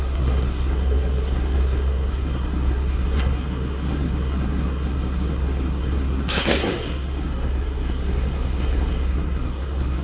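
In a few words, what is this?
engine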